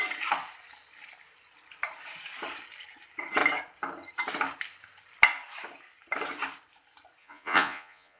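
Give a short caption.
Spoon stirring in a kadai, scraping and knocking against the pan in irregular strokes as the pickle mixture is turned over.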